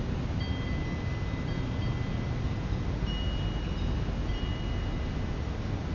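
Wind chimes ringing, several notes at different pitches struck at irregular moments, each ringing on for a second or so, over a steady low rumble.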